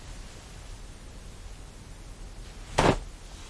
clothes thrown on wooden floor. Zoom H6n and sennheiser mkh 60